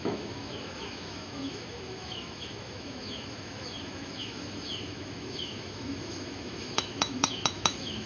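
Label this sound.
glass bottle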